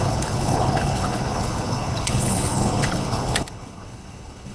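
A steady low hum over a thin, even insect drone, with one sharp click a little after two seconds in. The hum cuts off abruptly about three and a half seconds in, leaving the insect drone.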